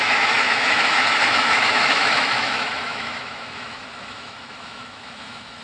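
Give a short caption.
HGS class 2-8-0 steam locomotive working a freight train toward the listener.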